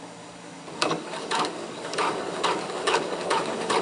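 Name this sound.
sewing machine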